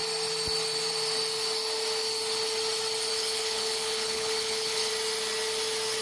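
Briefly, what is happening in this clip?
A handheld electric power cutter cutting a stone countertop, with a wet-dry vacuum running beside it to draw off the stone dust.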